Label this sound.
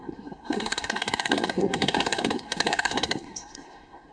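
airsoft rifle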